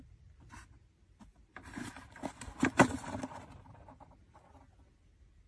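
Scraping and rustling as an owlet is handled and lifted out of a plastic tub, with two sharp clicks a little after two and a half seconds in and the noise fading out toward the end.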